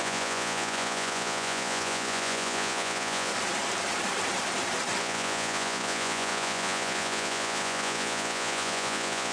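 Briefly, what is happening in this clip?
Mountain stream rushing over rocks and pouring down a small cascade: a steady rush of water.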